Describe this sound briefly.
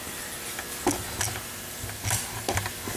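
Irregular light clicks and taps.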